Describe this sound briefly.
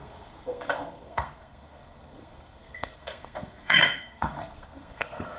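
Glass vodka bottles and small shot glasses being picked up and set down, giving a series of separate clinks and knocks.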